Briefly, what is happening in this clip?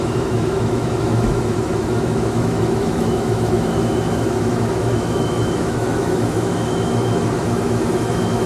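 MD 500-series light helicopter's turboshaft engine running up on the ground.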